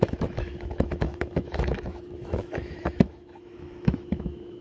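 Handling noise of a camera being taken off its tripod: irregular clicks, knocks and rubbing on the microphone, with a faint steady hum underneath.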